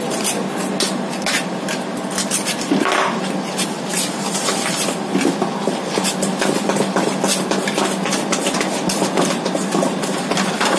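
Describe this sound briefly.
A metal squeeze-handle disher scraping and clinking against a stainless-steel mixing bowl as cupcake batter is scooped out, giving irregular clicks and knocks. A steady low hum runs underneath.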